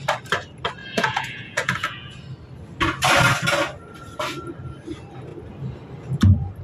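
A wire whisk clicks and scrapes in a plastic container as marinade is whisked over raw chicken, a run of quick light clinks. A short loud rustle comes about two and a half seconds in, and a single thump near the end.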